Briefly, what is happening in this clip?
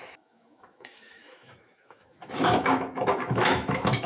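A wall-mounted water heater tank being rocked and lifted on its wall hooks, scraping and rattling in rapid grating clicks.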